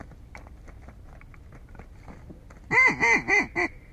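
Four quick, loud duck quacks in a row about two and a half seconds in, each rising and falling in pitch. Before them there are only faint clicks and rustles.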